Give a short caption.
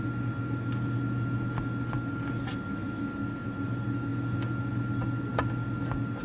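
Steady low background hum with a thin, steady high whine.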